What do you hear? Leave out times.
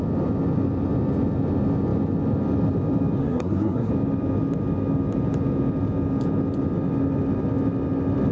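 Airbus A320-214's CFM56 engines running at take-off thrust during the take-off roll, heard inside the cabin beside the wing: a loud, steady engine noise with a steady high whine over it.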